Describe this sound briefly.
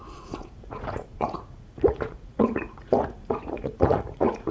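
Close-miked chewing of soft chocolate pastry.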